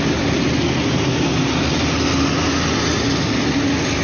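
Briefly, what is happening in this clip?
Engines of eight-wheeled armoured personnel carriers driving past in a column: a loud, steady low drone that does not let up.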